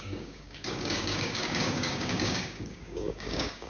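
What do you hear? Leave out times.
A small hand tool scraping at a crack in a plaster ceiling, raking it open so it can be filled. It starts as a run of short, separate scrapes.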